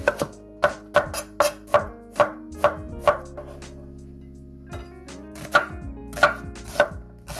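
Kitchen knife chopping vegetables on a wooden cutting board: quick sharp knocks, about three a second, in two runs separated by a pause of about two seconds.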